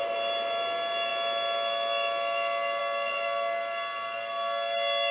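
Canadian civil-defence nuclear-warning siren sounding a steady held tone made of two close pitches together, with a brief slight dip in loudness about three and a half seconds in.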